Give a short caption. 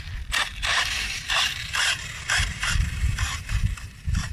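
Radio-controlled buggy driving on a sandy dirt track, its motor and tyres heard in repeated short bursts of rough, scraping noise.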